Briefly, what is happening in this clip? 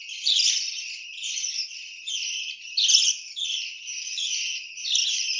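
Budgie chicks chirping.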